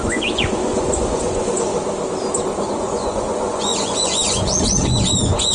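Brown-eared bulbul singing: a short rising whistle about half a second in, then near the end a loud, fast run of high notes that rise and fall.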